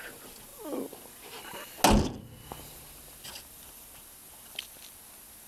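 The hood of a 1985 Oldsmobile Cutlass slammed shut: one loud bang about halfway through, ringing briefly.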